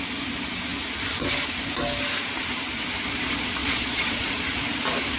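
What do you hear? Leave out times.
Pork pieces sizzling in a wok, with a steady hiss.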